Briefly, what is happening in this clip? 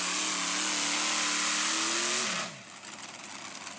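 Pulling-tractor engine at full throttle.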